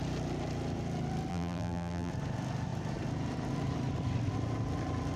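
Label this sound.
vehicle engine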